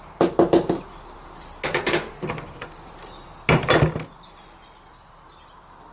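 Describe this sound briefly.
Round metal test sieves knocked and tapped while sand is emptied out of them and they are handled and lifted off a stack: several short bursts of three to five quick sharp taps.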